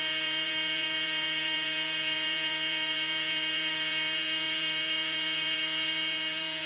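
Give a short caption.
Hudy comm lathe's small electric drive motor spinning a Tokyo Marui airsoft motor armature at speed, a steady high whine with a few slight shifts in tone. Its cutting tool is truing up the worn copper commutator.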